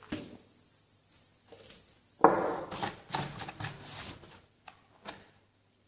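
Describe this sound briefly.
Hands handling an opened laptop's plastic chassis, heard as scattered clicks and taps.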